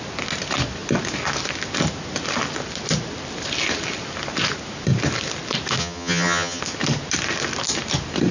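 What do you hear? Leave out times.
Fluffy slime being kneaded and stretched by hand in a glass dish: irregular sticky crackles and small pops.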